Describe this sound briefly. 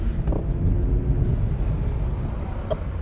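Road traffic on a busy city street heard from a moving bicycle: a steady low rumble of engines and tyres.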